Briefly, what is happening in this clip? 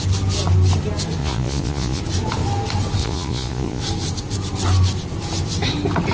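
Hands rubbing and scrubbing wet feet in a basin of water, a run of quick irregular rubbing strokes with light splashes.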